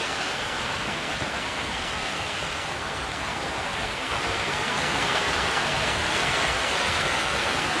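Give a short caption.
River water flowing over a shallow gravel riffle.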